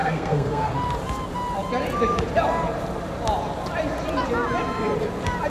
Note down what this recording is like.
Politicians speech, Children are playing a game, Rode NT4+Zoom H4n